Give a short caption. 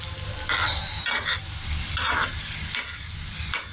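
Paratha shallow-frying in a little oil in an aluminium frying pan, sizzling steadily, while a metal spatula presses it and scrapes it around the pan.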